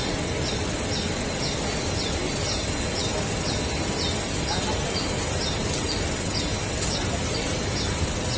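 Steady low background rumble, with a bird's short high chirp repeated evenly about twice a second.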